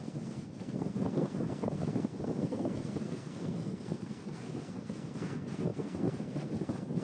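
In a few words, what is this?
wind noise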